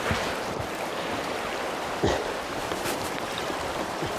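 Shallow river rapid running steadily over rocks, with a few short splashes of legs in waders pushing through the water.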